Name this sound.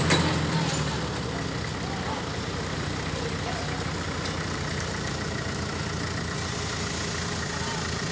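crane engine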